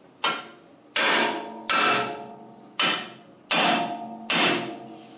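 Six hammer blows on steel, each ringing after the strike, driving the press-fit master pin into the link of a John Deere 350B dozer track. The pin goes in fairly tight but steadily.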